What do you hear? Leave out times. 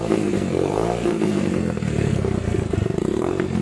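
Yamaha YBR 125G's single-cylinder four-stroke engine being revved through an aftermarket silencer on a cut-and-welded bend pipe, with a loud, very annoying exhaust note. The revs rise and fall in about six short blips.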